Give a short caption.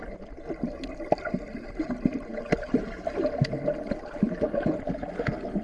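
Water gurgling and sloshing around an action camera held underwater, with a faint steady hum alongside.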